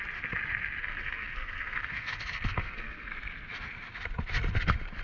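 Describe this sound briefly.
Norco mountain bike descending a rough trail of snow, ice and mud: tyres rolling with a steady rushing noise while the chain and frame rattle and knock over bumps.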